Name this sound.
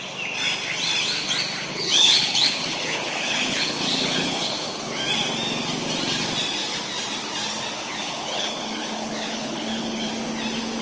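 animal calls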